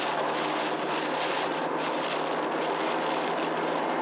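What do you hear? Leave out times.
Car heard from inside the cabin, its 1.9-litre diesel engine running under a steady drone of tyre and road noise while cruising.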